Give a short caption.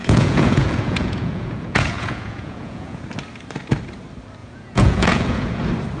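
Aerial fireworks shells bursting, a series of sharp bangs at irregular intervals, some in quick clusters, several trailing off in a long echo.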